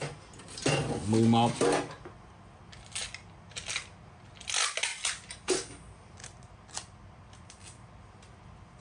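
Hard objects being handled and knocked together on a surface: a few sharp clinks and clatters, loudest around four and a half seconds in, then a scatter of lighter ticks.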